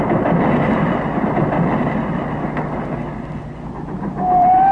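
Railroad freight cars rolling with a steady rumble and faint clatter. Near the end a high whistle-like tone starts, rising a little in pitch and then holding, louder than the rumble.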